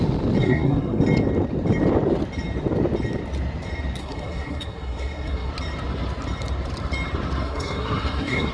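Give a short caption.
CN freight train's diesel locomotives rumbling as they approach.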